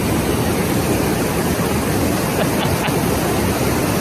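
Steady rushing of river water, an even noise with no rhythm, with a few faint short ticks about halfway through.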